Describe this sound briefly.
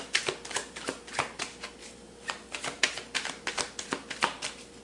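A deck of oracle cards being shuffled by hand.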